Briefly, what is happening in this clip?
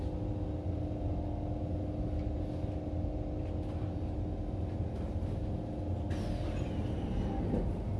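SMRT Kawasaki C151 train's motor car running and slowing to a stop, heard from inside the car.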